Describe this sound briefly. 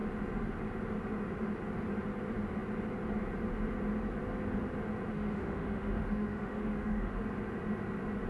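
Excavator's diesel engine running steadily as it digs, heard from inside the operator's cab.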